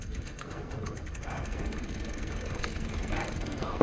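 Mountain bike rolling along a dirt trail: a steady low rumble of wind buffeting the microphone and tyres on dirt, with light rattling clicks from the bike.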